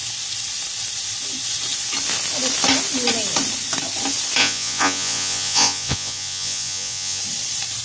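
Chopped onion and garlic sizzling steadily in oil in a metal kadhai over a low gas flame. A wooden spatula stirs them, scraping and knocking against the pan a few times in the middle of the stretch.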